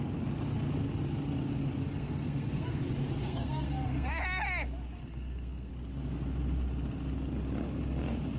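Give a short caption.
Several motorcycle and scooter engines running together as a group rides along, a dense steady engine noise.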